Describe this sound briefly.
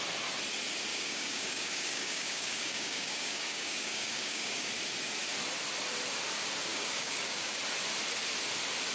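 Waterfall rushing steadily as water cascades over boulders into a rocky pool.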